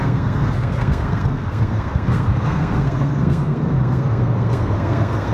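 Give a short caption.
Sea surf breaking and washing over a rocky shore, with wind rumbling on the microphone.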